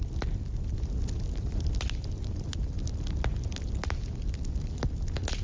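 Crackling fire: irregular sharp snaps and pops over a low rumble.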